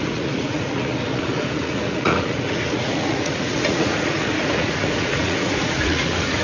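Raw lamb pieces sizzling in hot oil with onions in a cooking pot, stirred with a wooden spatula; a single sharp knock about one and a half seconds in.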